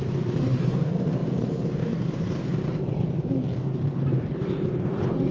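Motorcycle engine idling with a steady low hum. The hum grows louder near the end.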